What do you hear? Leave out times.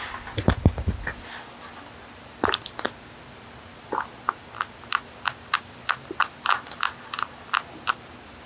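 Betta fish biting and chewing food pellets, heard as an irregular scatter of tiny sharp crunches and clicks.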